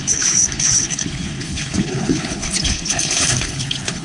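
Light water splashing and sloshing over a low, uneven rumble, with a couple of sharp clicks near the end.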